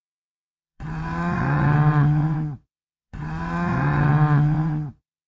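A cow mooing twice: the same long, steady moo, each almost two seconds long, played twice with a short gap between.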